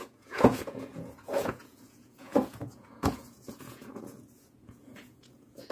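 Paper sticker sheets being handled and lifted out of a metal tin lunch box: a handful of brief rustles and light taps spread out, with quiet between them.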